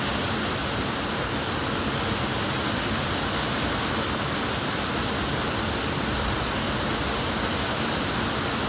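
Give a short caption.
Steady, even rushing noise, like running water, with no peacock calls or other events.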